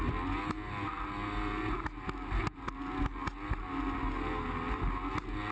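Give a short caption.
Yamaha jet ski's two-stroke engine running at speed, its pitch wavering up and down with the throttle, over a constant rush of wind and spray and frequent short thumps as the hull hits the water.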